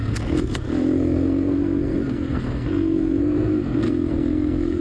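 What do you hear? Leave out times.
Dirt bike engine revving up and down as the throttle is opened and closed on a trail ride, with several brief drops off the throttle.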